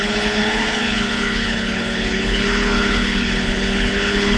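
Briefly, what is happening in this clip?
Arctic Cat snowmobile running at speed, its engine pitch climbing and dropping back several times as the throttle is worked.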